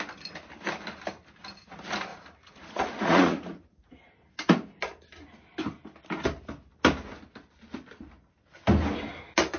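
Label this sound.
water and dishes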